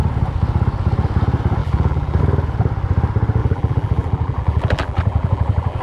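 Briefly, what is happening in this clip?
Yamaha Y15ZR's freshly rebuilt 150 cc single-cylinder four-stroke engine running steadily under way, a low pulsing exhaust note heard from the rider's seat.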